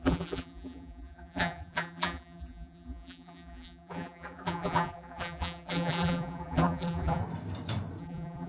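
Clinks, rattles and knocks of a metal over-the-door shelving organizer's poles and parts being handled and fitted together. A steady low hum comes on about halfway through.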